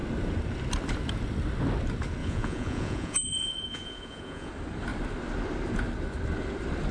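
Bicycle ride: a steady rush of wind and road noise with light rattling clicks, and a single ding of a bicycle bell about three seconds in, its high ring fading over half a second. The rush dips briefly right after.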